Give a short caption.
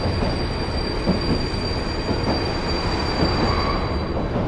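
Electric multiple unit train (SNCF Z 24500 TER 2N NG) running on the rails, heard from the driver's cab: a steady rolling rumble.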